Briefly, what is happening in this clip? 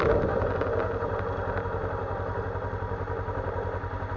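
Motorcycle engine running on the move, with wind rushing over the onboard camera's microphone.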